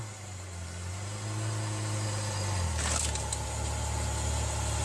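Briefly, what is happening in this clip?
Ferrari F12berlinetta's V12 engine running at low revs as the car creeps through a tight manoeuvre.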